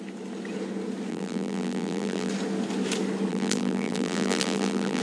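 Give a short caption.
Safari vehicle's engine running steadily.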